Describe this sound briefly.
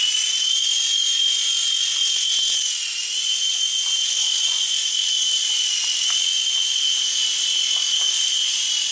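Toy remote-control micro helicopter's small electric rotor motors whining high and steady, the pitch dipping and rising slightly with throttle.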